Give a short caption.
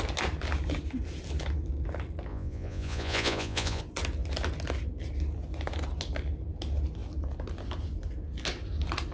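A small paper gift bag being crinkled and opened by hand: scattered rustling and crackling.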